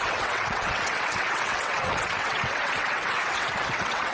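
Audience applauding, sustained and even, after a keynote talk.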